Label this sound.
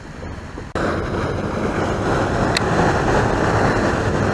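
ambient noise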